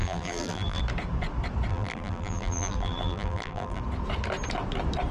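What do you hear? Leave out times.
Wooden stir stick scraping and clicking against the sides of a plastic mixing cup as two-part epoxy resin and hardener are stirred.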